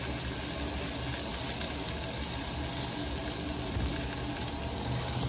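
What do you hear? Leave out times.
Rice and browned vermicelli (sha'riyah) sizzling steadily in hot oil in a pot, being toasted for Arab-style vermicelli rice.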